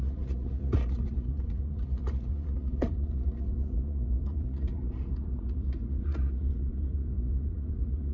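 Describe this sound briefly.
Chevrolet Cruze 2.0 turbodiesel engine idling steadily, with occasional sharp clicks and knocks.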